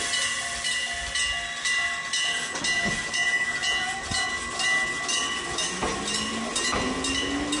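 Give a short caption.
Japanese level-crossing warning bell ringing in a rapid, even rhythm beside a standing Hokuriku Railroad 7000-series electric train.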